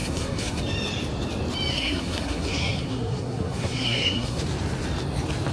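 A dog whining in short, high-pitched whines, four of them about a second apart, excited at the sight of a deer. A single sharp click comes near the end.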